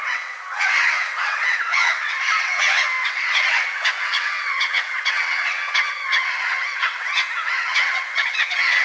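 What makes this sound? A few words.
bird flock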